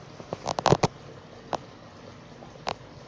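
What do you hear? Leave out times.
Thick tomato stew simmering in a saucepan: scattered pops and clicks over a low steady hiss, with a denser run of louder knocks late on.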